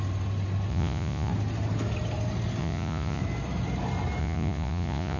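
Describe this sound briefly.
Engine and road noise heard from inside a moving angkot minibus.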